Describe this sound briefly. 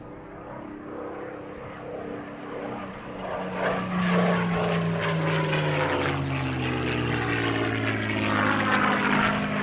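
Liquid-cooled V-12 engine and propeller of a World War II fighter making a display pass.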